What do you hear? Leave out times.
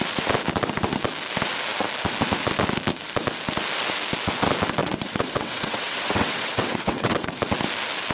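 Fireworks going off close overhead in a continuous barrage of rapid bangs and crackles, one after another without a break.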